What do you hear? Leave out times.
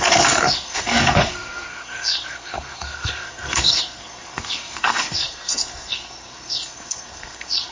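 Intermittent knocks, clatters and rustles from handling a foam radio-control model airplane and a radio transmitter on a wooden table.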